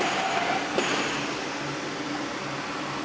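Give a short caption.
Roll forming machine running: a steady mechanical drone from its motor and chain-driven roller stations.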